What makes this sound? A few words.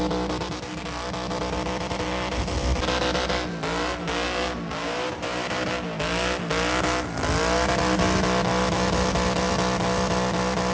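pickup truck engine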